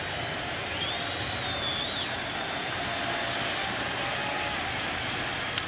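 Steady ballpark crowd noise, with a high wavering whistle from someone in the crowd about half a second in. Just before the end a baseball bat cracks sharply against the pitched ball, a fly ball to left.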